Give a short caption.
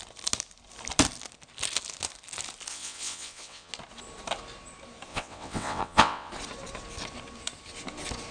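Crinkling plastic packaging and scattered clicks as a DVD case is handled and opened.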